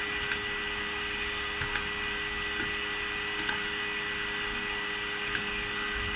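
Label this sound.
mouse click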